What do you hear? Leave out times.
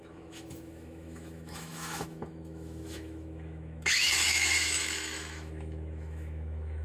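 Cordless angle grinder triggered briefly.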